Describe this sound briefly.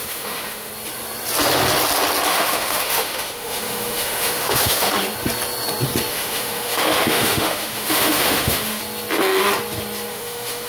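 Bissell upright vacuum cleaner running steadily while sucking up plastic bottle caps and fake coins from a carpet: irregular clattering and crunching as the pieces rattle through it and the brittle fake coins break up, over the constant motor hum.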